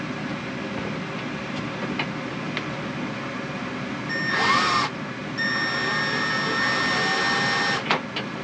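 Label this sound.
power drill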